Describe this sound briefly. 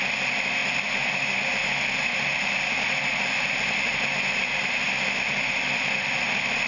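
Single-engine propeller plane's engine and propeller running steadily in cruise, a constant drone with rushing air, heard from a camera mounted outside on the airframe.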